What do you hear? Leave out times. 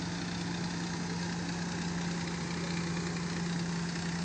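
Massey Ferguson tractor's diesel engine running at a steady speed, driving a Gautam threshing machine, with the thresher's working parts whirring along; a steady, even drone.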